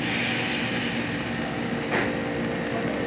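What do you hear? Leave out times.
A metal spoon scraping a frying pan.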